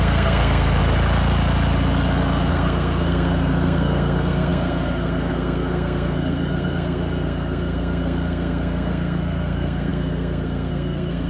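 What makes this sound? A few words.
tractor engine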